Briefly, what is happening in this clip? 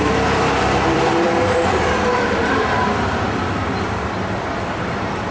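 A large motor vehicle passing on the street.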